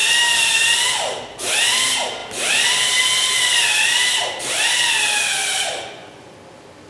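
Handheld rotary grinder cleaning rust off a car's wheel hub mounting face so that a new brake disc will sit flat. It runs with a loud high whine over a hiss, spins down and back up about one, two and four seconds in, and stops about five and a half seconds in.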